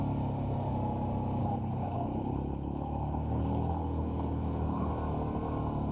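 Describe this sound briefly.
ATV engine running under way, steady and loud.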